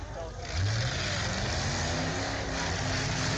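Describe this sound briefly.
Demolition derby car engines revving loudly through open exhaust stacks, the pitch rising and falling again and again over dense background noise.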